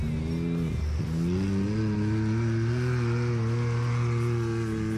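Race side-by-side UTV engine accelerating past on a dirt track. The revs dip about half a second in, then climb and hold high and steady.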